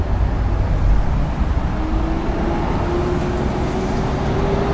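Car driving slowly, heard from inside the cabin: a steady low engine and road rumble, with a faint whine that rises slowly in pitch from about two seconds in.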